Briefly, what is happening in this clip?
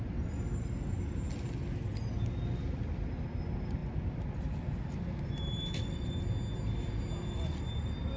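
Road traffic on a town street.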